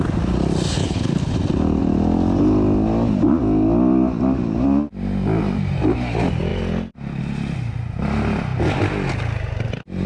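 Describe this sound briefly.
Honda CRF250RX dirt bike's 250 cc single-cylinder four-stroke engine revving up and down on a trail ride, with clatter from the bike.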